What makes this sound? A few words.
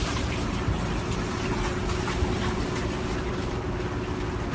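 water splashing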